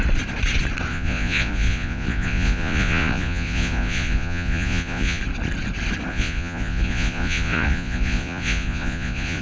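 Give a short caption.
Muffled rumble and rubbing of a body-carried camera in its case while moving along a trail, with wind on the microphone and many small irregular knocks.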